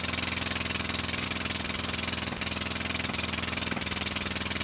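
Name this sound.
lawn mower engine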